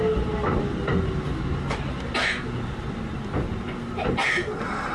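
Interior running sound of a Kintetsu 1201 series electric train slowing for a station: the traction motor tone falls in pitch and fades over the first half-second, leaving a low rumble that gradually quietens. Faint knocks and two short, louder noise bursts about two seconds apart come over it.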